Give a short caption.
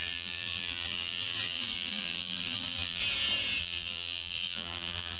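Gas welding torch hissing steadily while welding a steel Vespa exhaust silencer.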